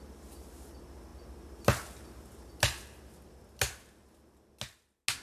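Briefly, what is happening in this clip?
Blows of a hand tool on wood.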